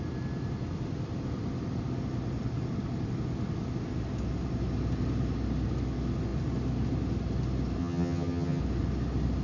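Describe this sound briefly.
Vehicle engine and road noise while driving up a mountain grade.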